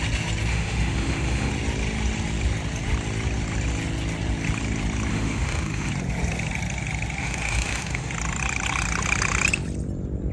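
Baitcasting reel cranked steadily, retrieving a buzzbait whose blade churns across the water surface. The whirring and churning stops abruptly about nine and a half seconds in and is followed by two sharp clicks. A low, steady engine hum runs underneath.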